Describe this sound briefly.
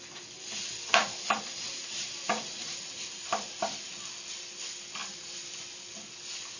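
Diced calabresa sausage and garlic sizzling as they fry in oil in an aluminium pot, stirred with a wooden spoon that knocks against the pot now and then.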